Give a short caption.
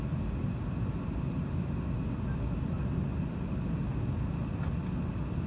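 Steady cabin noise of an Airbus A380 taxiing, heard from a window seat over the wing: a low, even rumble of its Engine Alliance GP7200 engines at taxi power, with a faint steady high whine.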